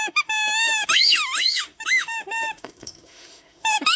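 A dog's rubber squeaky toy squeaked over and over as a miniature schnauzer chomps on it: a quick run of high squeals, some held on one pitch and some rising and falling, then a short pause near the end.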